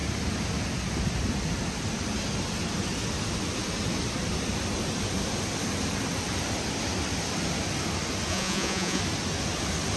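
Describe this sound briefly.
Steady, even rushing noise, heaviest in the low end, with no distinct events.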